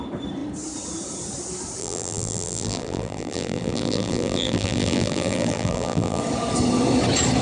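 Korail Line 1 resistance-controlled electric train running, its traction motors' tone rising steadily in pitch as it gathers speed and getting louder, with a few sharp clicks of the wheels.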